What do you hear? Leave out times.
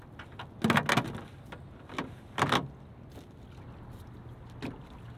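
A cast net being loaded and thrown from a small skiff: several sharp knocks and thumps against the boat as it is handled.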